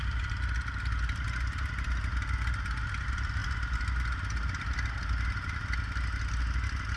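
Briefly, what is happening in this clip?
Motorcycle engines idling while stopped, the Suzuki SV1000S's V-twin closest, with a steady high whine underneath.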